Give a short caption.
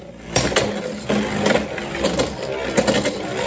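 Two Beyblade X spinning tops, Cobalt Drake 9-60P and Phoenix Rudder 9-70G, battling in a clear plastic stadium.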